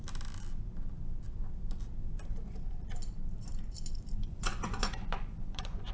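Small screwdriver working the screws out of the metal shield of a PXIe-4150 power supply module: scattered light metallic clicks and scrapes, a cluster of them about four and a half seconds in, over a steady low hum.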